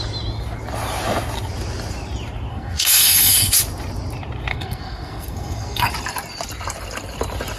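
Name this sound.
soda bottle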